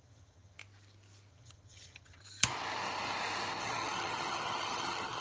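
A handheld electric blower clicks on about two and a half seconds in and runs with a steady rush of air.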